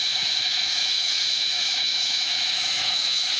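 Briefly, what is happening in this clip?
Aircraft engine running steadily: a constant high-pitched whine over a steady hiss.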